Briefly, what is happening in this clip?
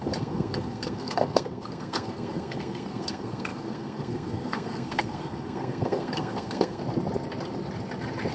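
Scattered clicks and knocks of a crab pot being worked on the boat's rail, over the steady noise of the boat's engine idling.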